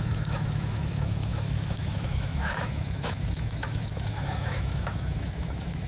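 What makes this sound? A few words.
cricket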